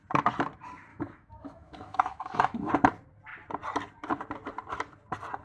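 Handling noise from a plastic GPON modem being picked up and turned over: a run of irregular clicks, knocks and rubbing from its casing.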